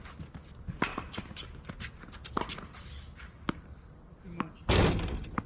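Tennis rally on an outdoor hard court: sharp pops of racket strikes and ball bounces every second or so, with shoe scuffs between them. About four and a half seconds in comes a loud thump that dies away over about a second.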